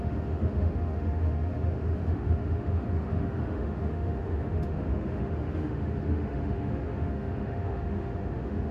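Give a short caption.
Interior of an MTR M-Train electric multiple unit running through a tunnel: loud, steady wheel-and-rail rumble with rattling and hiss.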